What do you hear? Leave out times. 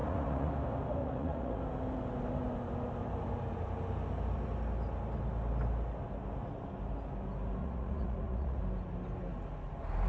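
Diesel engine of a Shacman F2000 heavy truck running under way, heard from inside the cab; its note sinks slowly.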